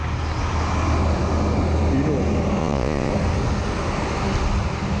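Diesel engine of a Hino Ranger bulk tanker truck running with a steady low hum as it passes close by, over road and traffic noise.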